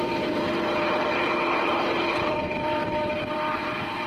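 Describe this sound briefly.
Diesel freight train running by, a steady engine drone with several held tones over rumbling noise.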